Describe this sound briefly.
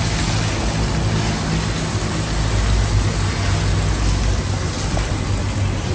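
Sliced bitter gourds (karela) frying in plenty of hot oil in a wok, with a steady sizzle while they are stirred with a spatula.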